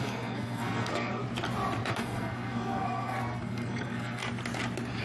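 Scattered light clicks and taps of a plastic activity ball toy being handled, over a steady low hum.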